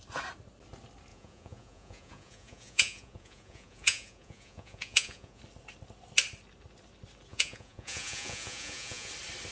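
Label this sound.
knife chopping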